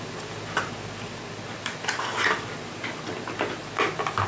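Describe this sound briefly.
A cardboard box of 12-gauge buckshot shotshells being opened by hand and the shells taken out and handled: scraping of the card and light clicks and taps of the shells.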